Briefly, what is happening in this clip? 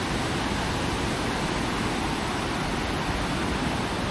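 Floodwater rushing through the sluice gates of a large concrete river weir and churning over the baffle blocks of its spillway. It is a loud, steady rush of water.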